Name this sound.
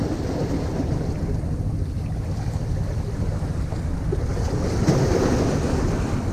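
wind and waves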